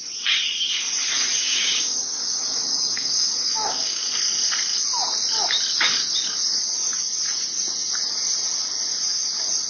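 Steady high-pitched chorus of insects, an even unbroken trill.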